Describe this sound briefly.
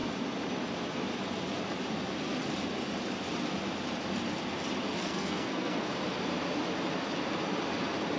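Steady rumbling ambience of a large warehouse store.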